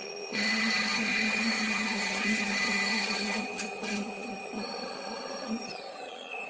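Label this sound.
CNC spindle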